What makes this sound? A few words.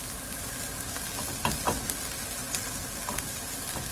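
frying onions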